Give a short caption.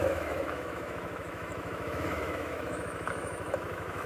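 Motorcycle engine running at low speed on a rough dirt track.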